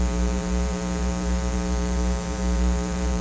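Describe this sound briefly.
Steady electrical mains hum with a stack of overtones, over a faint even hiss; it never changes.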